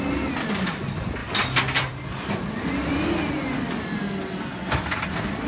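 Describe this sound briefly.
Automated side-loader garbage truck working its arm: the engine revs up and falls back over and over as the hydraulic arm grabs, lifts and tips the carts. Several sharp clanks come from the carts hitting the truck.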